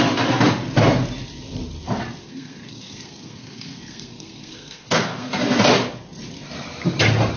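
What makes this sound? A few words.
dishes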